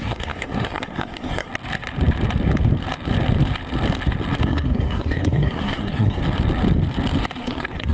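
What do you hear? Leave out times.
Wind rushing and buffeting over the microphone of a camera mounted on a racing bicycle riding at about 20 mph: a steady low rumble that keeps swelling and dipping.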